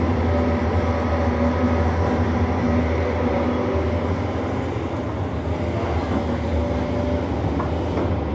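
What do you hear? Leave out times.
Doosan crawler excavator working: a steady low diesel drone with a hydraulic whine that comes and goes as the boom and bucket move.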